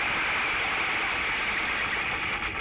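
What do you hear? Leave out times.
Vintage all-metal clockwork motor of a toy bus running as its spring unwinds, picked up by a mini camera riding inside the toy.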